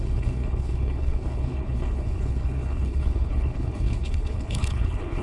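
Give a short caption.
Car cabin noise picked up by a dashcam: a steady low rumble of engine and tyres on the road.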